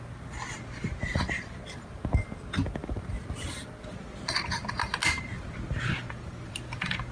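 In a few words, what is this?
ceiling fan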